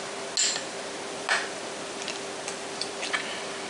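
A metal fork clicking sharply three times in the first second and a half while eating, then a couple of faint ticks later on, over a faint steady hum.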